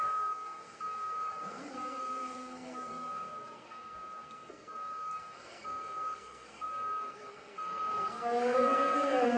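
A vehicle's reversing alarm beeping: a single high tone repeating about once a second. Near the end a louder drawn-out call rises over the beeps.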